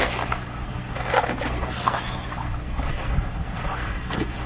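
Water splashing and lapping with scattered short splashes, over a low steady hum, while a small fish is played on the line.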